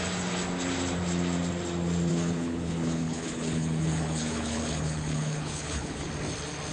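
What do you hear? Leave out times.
De Havilland Canada DHC-8-102 Dash 8's twin Pratt & Whitney PW120A turboprops at climb power, passing close overhead just after takeoff.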